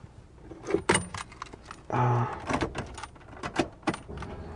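Car ignition key and keyring jingling, with several light clicks, as the key is turned to on; a brief low hum about two seconds in.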